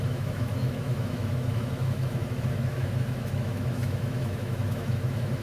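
Battered grass carp pieces deep-frying in hot oil, with a light sizzle and crackle. Over it runs a loud, steady low machine hum from the kitchen.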